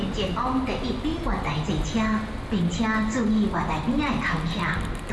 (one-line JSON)
{"title": "Taipei Station, Taipei city, Taiwan - In the station hall", "date": "2017-03-03 06:43:00", "description": "In the station hall, Station information broadcast", "latitude": "25.05", "longitude": "121.52", "altitude": "29", "timezone": "Asia/Taipei"}